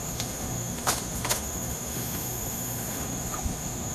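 Steady high-pitched trill of an insect chorus, with two light clicks about a second in.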